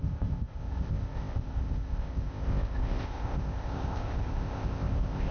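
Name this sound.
tram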